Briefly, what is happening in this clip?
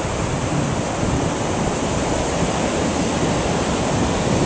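Steady wash of small surf breaking and running up a sandy beach, with wind rumbling on the microphone.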